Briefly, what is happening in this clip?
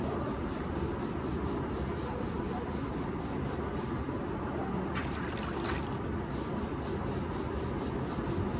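A wet sponge is rubbed in repeated strokes along an unfired clay casting, smoothing its surface.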